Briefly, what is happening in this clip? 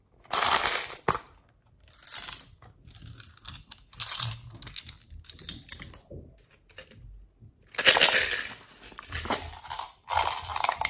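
Glossy slime being squeezed and worked by hand, giving irregular sticky clicks and small wet pops, with a few louder crackling stretches.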